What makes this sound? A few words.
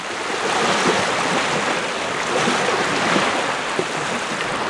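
waves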